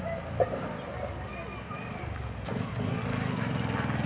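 Small commuter motorcycle's engine running as the bike rides up and pulls to a stop, getting louder about two-thirds of the way through.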